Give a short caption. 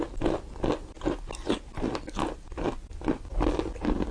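Close-miked ASMR eating sounds: mouthfuls of a thick white sauce taken from a spoon, a dense run of small wet clicks and smacks.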